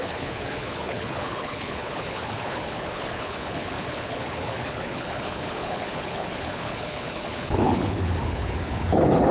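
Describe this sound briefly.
A steady rushing noise.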